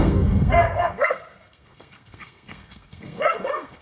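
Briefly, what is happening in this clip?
A dog barking repeatedly: about nine short barks, some in quick runs, each rising and falling in pitch.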